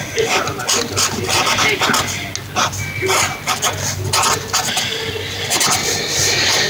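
Writing by hand on paper: faint, short, irregular scratching strokes.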